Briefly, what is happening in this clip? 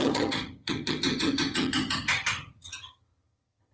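Hammer tapping a sharpened screwdriver used as a chisel, chipping ceramic tile around a concealed mixer's wall box, in repeated bursts of quick light blows with short pauses between them. The tile edge is being chipped back bit by bit so the mixer's trim plate can sit flush.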